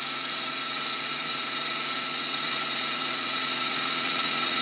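Central Machinery mini mill's spindle running as its end mill cuts through a scrap of aluminium, the table fed slowly by an Arduino-controlled stepper motor: a steady hum with a high whine.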